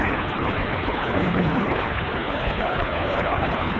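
FPV racing quadcopter in flight: a loud, steady rushing noise from the motors and propellers, with a faint whine that rises and falls as the throttle changes.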